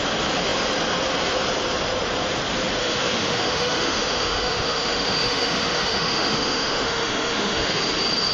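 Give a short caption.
EU07 electric locomotive and its passenger coaches rolling past at close range as the train comes into the station.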